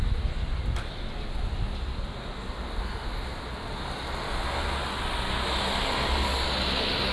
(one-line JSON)
{"title": "湖西村, Huxi Township - In the street", "date": "2014-10-21 12:46:00", "description": "In the street, Traffic Sound, next to the convenience store", "latitude": "23.58", "longitude": "119.66", "altitude": "8", "timezone": "Asia/Taipei"}